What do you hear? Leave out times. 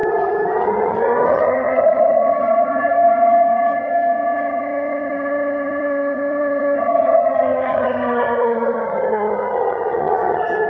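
Civil-defence air-raid siren wailing, a chord of several tones together.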